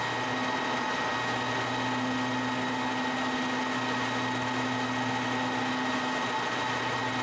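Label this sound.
lathe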